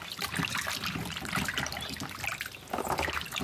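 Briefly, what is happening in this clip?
Vegetables being washed by hand in a metal basin of water: irregular splashing and sloshing with drips as the yard-long beans are rubbed and lifted.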